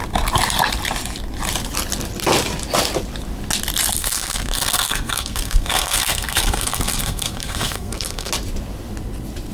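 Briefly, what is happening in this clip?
Foil trading-card pack being torn open and its wrapper crinkled, amid short rustles and clicks of a card box and cards being handled.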